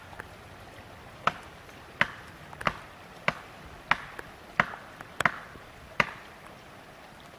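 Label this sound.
knocking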